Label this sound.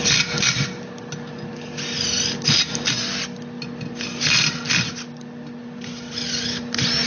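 power tool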